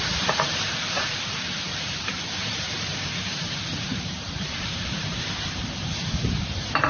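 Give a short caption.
Sliced beef sizzling in hot oil in a carbon-steel wok, a steady hiss, with the occasional scrape of a spatula as it is stir-fried.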